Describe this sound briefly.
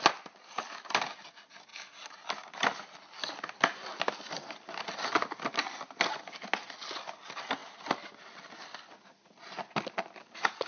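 Clear plastic tray and cardboard box of a model airliner being handled and opened: irregular crinkling and rustling of plastic, broken by many sharp clicks and taps.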